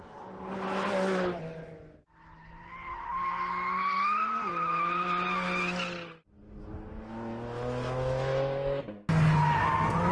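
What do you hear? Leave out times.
2022 Porsche 718 Cayman GT4 RS's 4.0-litre flat-six engine revving hard through the gears in several separate passes, each climbing in pitch and loudness before breaking off abruptly.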